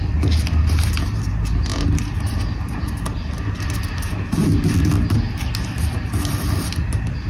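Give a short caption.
A sheet of origami paper being folded and creased by hand.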